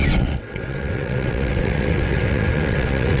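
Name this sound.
wind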